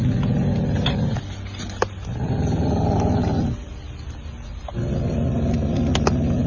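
A mother dog growling: three long, low warning growls with short pauses between them, the alert, ready-to-attack growl of a dog guarding her newborn puppies from a person coming close.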